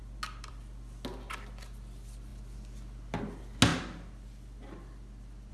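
Handling noise of a plastic power bank and USB cable on a wooden tabletop: a few light clicks and taps, with one sharper knock about four seconds in, over a faint steady low hum.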